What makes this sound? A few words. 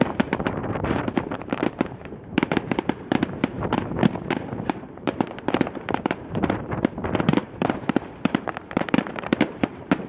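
fireworks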